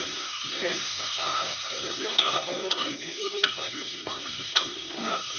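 Raw pork pieces and sliced torch ginger sizzling in hot oil in a steel wok as they are stir-fried, with the metal spatula scraping the pan and clinking sharply against it several times.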